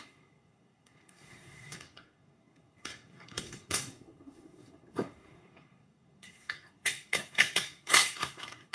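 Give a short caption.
Steel parts of a Norinco Type 56 AK rifle clicking, sliding and clacking as it is put back together: the bolt carrier and gas piston worked in the receiver.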